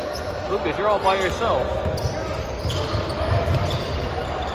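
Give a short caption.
A basketball bouncing repeatedly on a hardwood gym floor during play, with voices echoing around a large indoor hall.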